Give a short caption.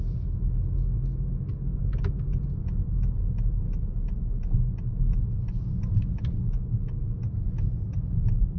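Cabin sound of a 2022 Honda Accord Sport 1.5T driving.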